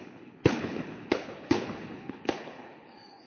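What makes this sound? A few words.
fireworks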